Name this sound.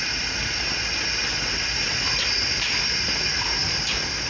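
air brake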